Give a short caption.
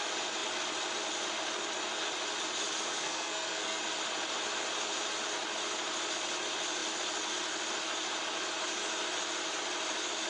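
Metal lathe running steadily with a steady gear whine at several pitches, while a carbide tool is hand-fed across the face of a large flat belt pulley held in the chuck.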